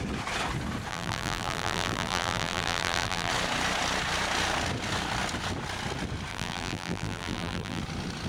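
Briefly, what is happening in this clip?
Cessna 172 floatplane engine running as the plane taxis on its floats, with water spray and wind noise on the microphone.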